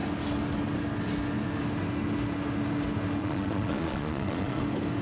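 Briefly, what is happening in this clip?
Steady drone of commercial kitchen machinery, a constant hum with one even tone over a low rumble, with a few light knocks of kitchen work.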